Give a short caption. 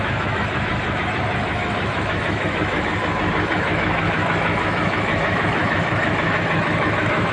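John Deere tractor's four-cylinder diesel engine idling steadily.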